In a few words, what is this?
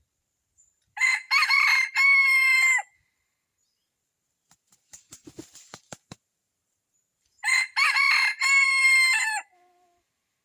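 rooster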